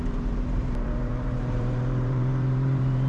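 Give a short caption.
Straight-piped MKIV Toyota Supra's 2JZ inline-six with a big turbo, heard from inside the cabin while driving.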